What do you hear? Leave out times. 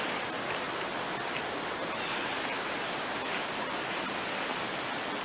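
Dry leaves and a plastic tarp rustling with small crackles as a person crawls into a leaf-covered tarp shelter, over a steady hiss.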